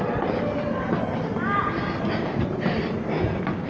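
Light footsteps on an iron spiral staircase over a quiet background of distant voices, with a burst of sharp clicks and knocks near the end.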